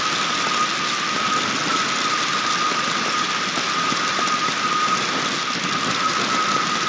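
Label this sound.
rain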